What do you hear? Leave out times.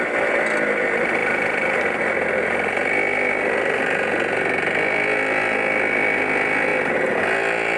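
100cc kart engine heard from the driver's seat as the kart slows off track.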